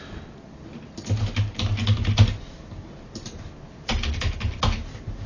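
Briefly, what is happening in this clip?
Typing on a computer keyboard in three short bursts of keystrokes with pauses between, as text is entered into form fields.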